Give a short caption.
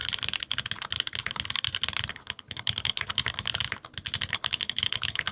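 Continuous fast typing on a Monstargear XO K80 aluminium gasket-mount keyboard fitted with lubed Wuque Studio OA switches and GMK Wob keycaps: a dense run of keystroke clacks, broken by a few brief pauses.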